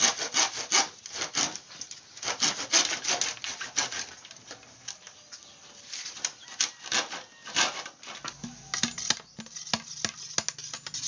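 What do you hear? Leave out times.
Handsaw cutting through a green bamboo pole in quick back-and-forth rasping strokes, with a few short pauses.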